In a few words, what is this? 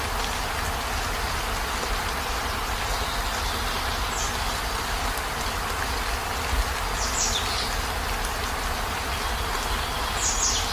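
rain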